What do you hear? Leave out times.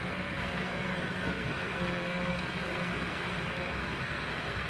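Diesel engines of heavy construction machinery, a hydraulic excavator among them, running steadily, with a low engine note that swells now and then.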